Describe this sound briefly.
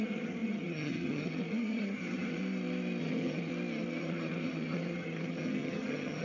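250-size FPV quadcopter's brushless motors and propellers whining, their pitch repeatedly dipping and rising with the throttle, heard from the GoPro mounted on the quad.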